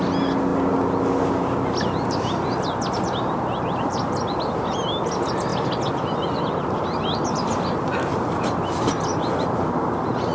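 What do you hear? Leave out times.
Many small songbirds chirping in quick, high, scattered notes over a steady low background rumble.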